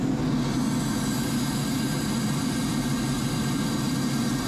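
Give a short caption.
Cockpit noise of a CF-5D jet on approach to land: the steady drone of its twin J85 turbojet engines mixed with airflow hiss.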